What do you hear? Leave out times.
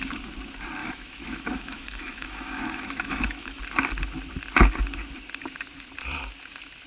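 Wind rushing over the microphone.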